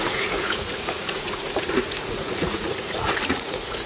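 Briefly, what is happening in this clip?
Water trickling and lapping with scattered light ticks and brushes as a mokoro, a dugout canoe, is poled through reeds and lilies.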